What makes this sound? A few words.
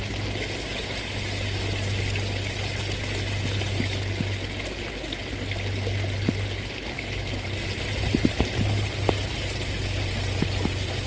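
trickling water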